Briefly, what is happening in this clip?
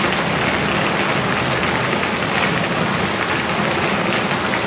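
Udon broth boiling in a thin aluminium pan on a portable gas cassette stove: a steady, even bubbling hiss with fine crackles.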